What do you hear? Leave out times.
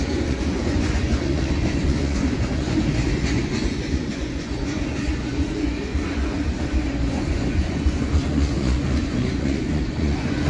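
The K5LA air horn on a GE CM44AH locomotive, CSX 7001, sounding as it approaches.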